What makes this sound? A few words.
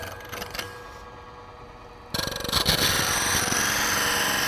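bench grinder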